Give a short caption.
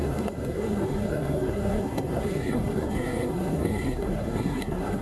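Heavy lorry's diesel engine running with a steady low rumble.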